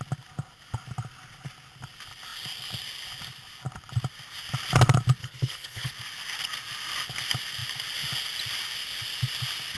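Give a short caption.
Sled scraping and bumping down a snow slope, heard close up with many irregular knocks and a steady hiss.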